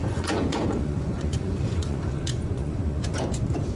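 Small robot-kit parts being handled against a printed circuit board: two short knocks about half a second in, then a few scattered light clicks, over a steady low background hum.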